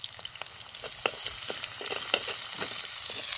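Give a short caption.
Sliced onions sizzling in hot oil in a black iron kadai, with a steel spoon scraping and clicking against the pan as they are stirred.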